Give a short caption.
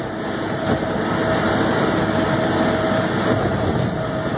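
Steady road and engine noise inside a moving car's cabin at highway speed: tyre rumble on worn asphalt with a faint engine hum.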